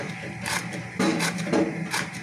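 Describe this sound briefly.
Kitchen knife chopping fresh green herbs on a wooden cutting board.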